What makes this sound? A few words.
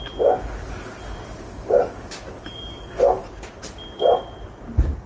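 dog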